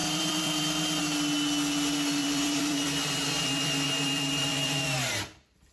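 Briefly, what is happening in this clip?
Cordless drill/driver driving a wood screw with a washer through plywood into a wall stud.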